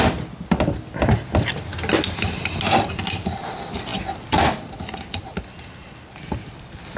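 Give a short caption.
Small steel hand tool clicking, tapping and scraping against a Harley Evolution aluminium cylinder head while prying at a valve guide seal: irregular sharp metallic clicks.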